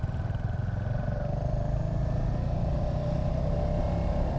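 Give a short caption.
Royal Enfield Hunter 350's single-cylinder engine running as the bike rides along, its low rumble growing steadily louder as it picks up speed.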